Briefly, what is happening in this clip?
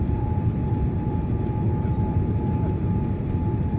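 Cabin noise inside a Boeing 787-8 Dreamliner on landing: a steady low rumble with a faint constant whine.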